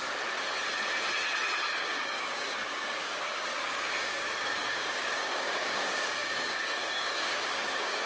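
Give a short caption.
Freight train of pressurised gas tank wagons hauled by an electric locomotive rolling past, a steady rail noise with high squealing tones from the wheels.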